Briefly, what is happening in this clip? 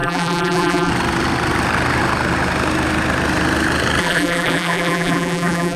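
BRDM-2 armoured car's V8 petrol engine running under load, a steady low drone, as the vehicle swims and drives up out of the water.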